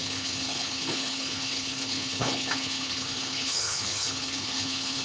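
Wood Styler sliding table saw running with its blade spinning, a steady hum; about three and a half seconds in, the blade cuts briefly through a strip of laminated chipboard, a short, louder rasp of sawing.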